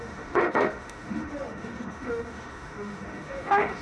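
Air-band radio channel between transmissions: a low steady hiss, broken by a short double burst about half a second in and a brief snatch of voice near the end.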